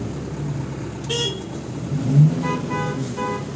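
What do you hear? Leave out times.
Street traffic.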